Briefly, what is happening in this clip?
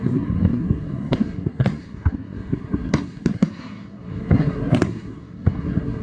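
Aerial firework shells bursting: about a dozen sharp bangs at uneven intervals over a steady low rumble.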